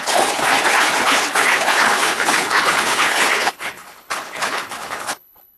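Audience applauding. The applause thins out after about four seconds to a few scattered claps, then cuts off suddenly to silence.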